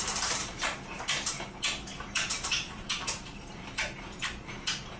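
Close-miked chewing of a mouthful of raw beef: irregular wet clicks and smacks of the mouth, about two or three a second.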